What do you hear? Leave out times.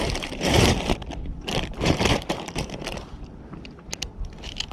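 Close handling of fishing gear: rustling and crinkling of a fabric rod bag and other kit.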